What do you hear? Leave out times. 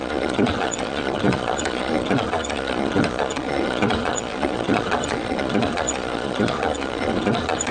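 Computerised sewing machine (W6 N 8000 Exklusive) running slowly on its button-sewing stitch, the needle going through a button's holes.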